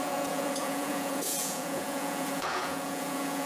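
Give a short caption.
Motor-driven shop machinery running steadily: a hum with several held tones over a hiss.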